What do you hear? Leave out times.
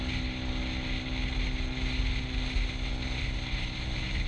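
Yamaha Cygnus scooter's single-cylinder engine running steadily at cruising speed, under a strong rush of wind and road noise.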